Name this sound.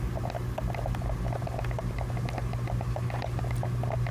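clicks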